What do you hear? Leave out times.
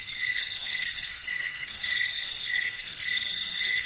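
Loud night chorus of insects.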